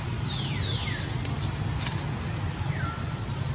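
A baby monkey's short, high-pitched cries, each falling in pitch: two close together about half a second in and a lower one about three seconds in, over a steady low rumble with a couple of light clicks.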